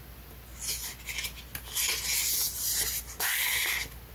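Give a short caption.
Stack of printed paper sheets handled and flipped through.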